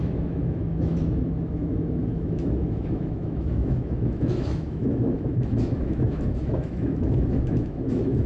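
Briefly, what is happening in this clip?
Siemens Nexas electric train running at speed, heard from inside the carriage: a steady low rumble of wheels on rail with scattered sharp clicks and knocks.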